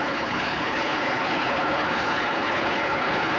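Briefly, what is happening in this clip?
The Airbus A310-304F freighter's General Electric CF6-80C2 turbofan engines running during pushback.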